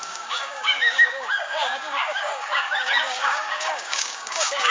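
A pack of wild boar hunting dogs yelping and baying excitedly, with many short, high, overlapping calls in a continuous chorus, the typical sound of dogs on a boar's scent.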